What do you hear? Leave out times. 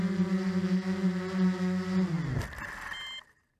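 Traxxas Aton quadcopter's brushless motors and propellers running steadily while it sits on the ground.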